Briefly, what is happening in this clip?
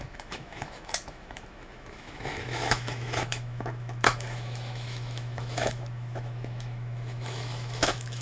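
A small cardboard box being cut open: scattered scrapes, clicks and crinkles of a small blade slitting the packing tape and cardboard flaps being worked loose.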